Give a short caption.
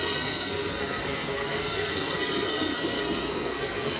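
LEGO passenger train running on plastic LEGO track at close range.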